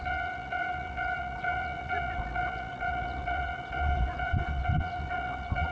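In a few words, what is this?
level crossing bell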